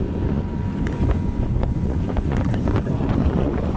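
Heavy wind rumble on the microphone as a fishing boat runs at speed over choppy water, with short splashes of spray off the hull.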